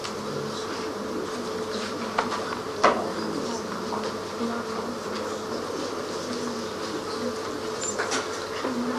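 Classroom room tone: a steady buzzing electrical hum over a background hiss, with scattered small clicks and one sharper click a little over two and a half seconds in.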